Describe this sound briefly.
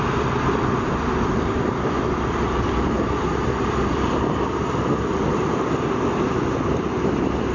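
Dump truck's diesel engine running steadily.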